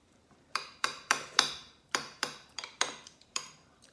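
Metal spoons clinking against ceramic plates and bowls while eating: about ten quick, ringing clinks over three seconds, starting about a second in.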